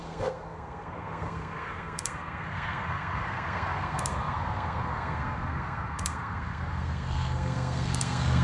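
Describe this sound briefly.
An OMPHOBBY M2 V2 electric micro RC helicopter in flight: the electric motors whine and the rotor blades whir.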